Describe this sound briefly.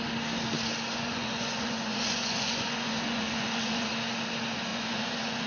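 Claas Jaguar 970 self-propelled forage harvester running flat out while chopping maize and blowing it into a trailer, mixed with a tractor engine pulling alongside: a loud, steady mechanical drone.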